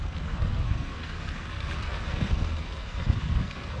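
Water splashing and trickling in the wash of a boat with a 200 HP Mercury four-stroke outboard moving away at no-wake speed, with an uneven wind rumble on the microphone.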